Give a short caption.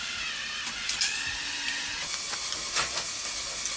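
LEGO Technic axle sorter running: hard plastic parts click and clatter at irregular intervals, sometimes in short bursts, over a steady high hiss.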